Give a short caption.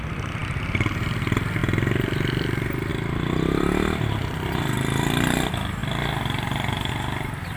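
Floodwater rushing across a road, a steady noisy rumble with wind on the microphone.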